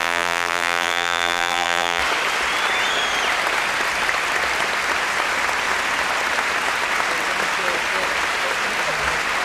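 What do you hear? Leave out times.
A theatre audience applauding steadily throughout.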